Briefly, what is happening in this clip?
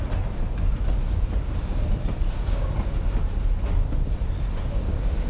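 Empty freight hopper wagons rolling past at close range: a steady low rumble of steel wheels on rail, with scattered knocks and clicks from the wheels and couplings.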